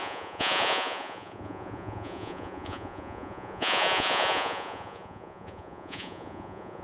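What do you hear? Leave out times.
Gunshots from a 9mm Smith & Wesson M&P Pro pistol fired in quick strings.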